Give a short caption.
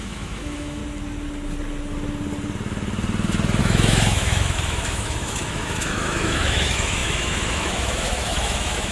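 Road traffic moving over a railway level crossing.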